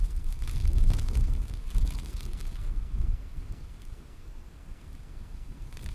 Interkultureller Garten Golgi-Park, Dresden, Deutschland - (431) Security tape rustling on a wind
Recording of a security tape rustling on a wind.
recorded with Sony D100
sound posted by Katarzyna Trzeciak